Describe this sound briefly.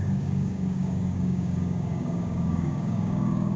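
An engine running steadily with a low hum that wavers slightly in pitch.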